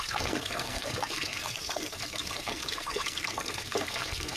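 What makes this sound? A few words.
water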